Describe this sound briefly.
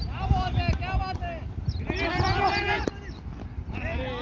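Cricket players shouting across the field.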